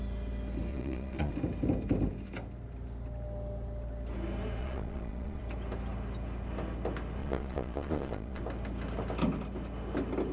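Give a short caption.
Rollback tow truck's engine running at a steady hum.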